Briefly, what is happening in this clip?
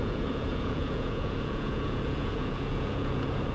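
Motorcycle engine running steadily at a low cruising speed, with wind and road noise.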